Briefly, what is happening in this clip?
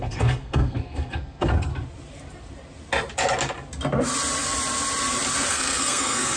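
A few knocks and clicks of things being handled on a bathroom counter.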